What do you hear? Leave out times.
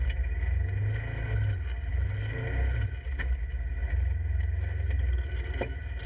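Polaris RZR 1000 side-by-side's engine running at low speed, the rumble swelling and easing with repeated blips of throttle as it crawls over rocks. Occasional knocks and scrapes as the tyres and chassis meet rock.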